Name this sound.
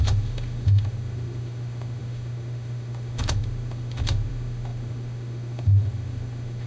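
computer mouse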